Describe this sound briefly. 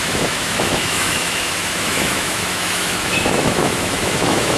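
Wind buffeting the microphone of a camera on a moving vehicle, surging in irregular gusts over steady road and traffic noise.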